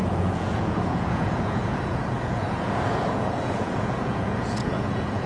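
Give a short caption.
Aircraft engines running across an airfield: a steady low engine hum over a rushing noise.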